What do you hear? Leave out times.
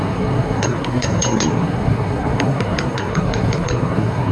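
Metal ultrasonic probe rods tapped rapidly with a small wooden mallet.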